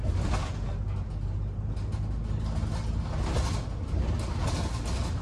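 Alexander Dennis Super Pointer Dart single-deck bus's diesel engine running under way, heard from inside the front of the cabin as the bus drives through a turn. A steady low engine hum runs underneath, with recurring waves of hissing road and body noise over it.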